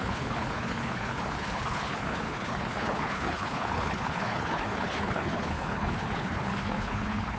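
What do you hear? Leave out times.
Steady traffic noise from a busy city street, with cars and buses running on the road alongside the sidewalk.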